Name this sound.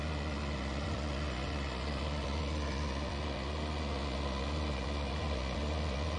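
tractor engine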